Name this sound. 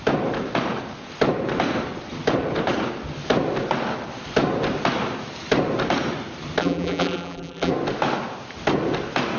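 tilt hammer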